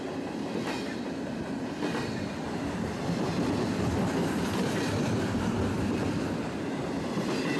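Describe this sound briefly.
CSX double-stack intermodal freight train rolling past: a steady, loud rumble of loaded well cars, with the clickety-clack of wheels over the rail joints.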